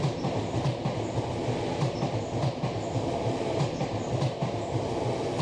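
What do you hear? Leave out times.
Keisei AE-class Skyliner electric train passing through a station without stopping.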